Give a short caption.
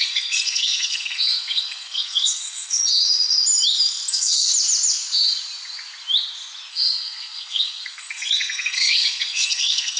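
Birds chirping and singing continuously, many short high calls and trills overlapping.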